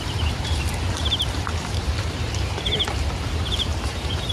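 A bird repeating a short high call of three quick notes, roughly once a second, faint over a steady low wind rumble on the microphone, with scattered light ticks.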